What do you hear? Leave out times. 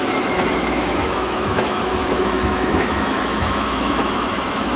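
Four robot vacuums, iRobot Roombas among them, running at once over a tile floor covered in water beads, with a steady whir.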